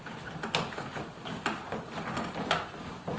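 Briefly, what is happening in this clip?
Plastic inner door trim panel of a Toyota RAV4's driver's door clicking and knocking irregularly as it is worked loose from the door.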